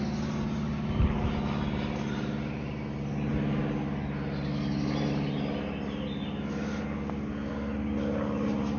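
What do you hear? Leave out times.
An engine running steadily, its low hum holding a constant pitch.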